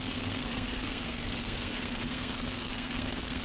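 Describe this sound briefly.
Heavy rain hitting a moving car's roof and windshield, an even hiss, heard inside the cabin over the steady drone of the engine and tyres on the wet road.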